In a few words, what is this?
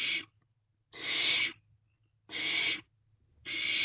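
barn owl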